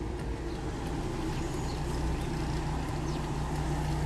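Car interior noise while driving on a wet road: a steady low engine hum with tyre and road noise.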